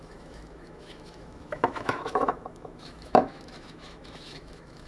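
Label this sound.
ribbon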